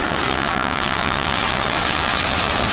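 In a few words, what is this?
jet airliner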